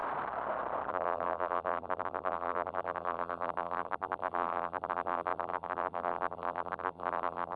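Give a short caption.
Steady rolling noise of a soapbox cart's hard wheels on rough asphalt, mixed with wind and a constant light rattle of the cart's body, heard from on board as it runs downhill. No engine is heard.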